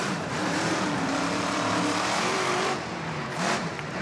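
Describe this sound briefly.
Monster truck engines revving loudly and continuously across the arena, their pitch rising and falling as the trucks accelerate and back off.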